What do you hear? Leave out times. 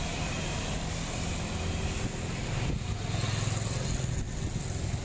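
A motor vehicle on the move: its engine runs steadily under road and wind noise.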